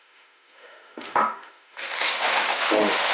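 A thin clear plastic bag crinkling loudly as it is handled, starting a little past halfway.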